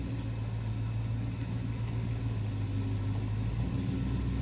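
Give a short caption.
A steady low mechanical hum, like a motor running at a constant speed, with no speech over it.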